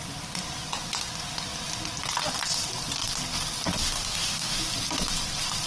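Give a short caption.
Minced pork sizzling as it stir-fries in a frying pan, with frequent scrapes, clicks and knocks of a wooden spatula against the pan as it is stirred.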